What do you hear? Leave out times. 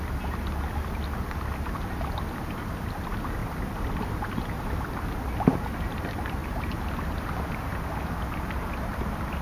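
Suikinkutsu (water koto cave).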